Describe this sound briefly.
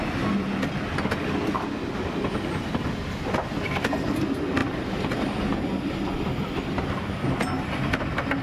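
Passenger coaches rolling past close by: a steady rumble of wheels with the clickety-clack of rail joints.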